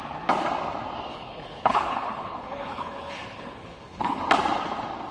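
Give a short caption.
Hand pelota rally.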